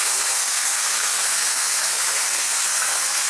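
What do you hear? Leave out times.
Small waterfall pouring into a pool.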